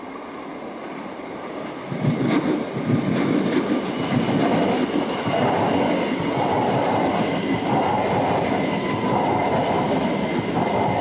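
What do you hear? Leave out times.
Electric trains passing close by in turn.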